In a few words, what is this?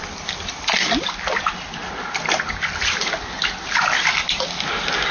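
water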